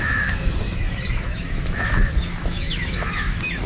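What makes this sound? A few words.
crow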